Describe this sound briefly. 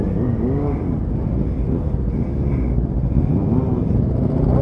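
Motorcycle engines heard from on board a moving bike, their pitch rising and falling with the throttle over a steady low rumble.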